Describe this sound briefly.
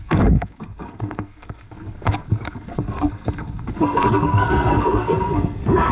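Underwater noise picked up by a speargun-mounted camera: a faint low rumble.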